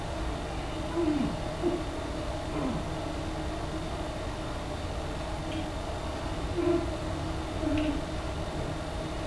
Sound effects > Human sounds and actions
sex noises
moan, orgasm, sex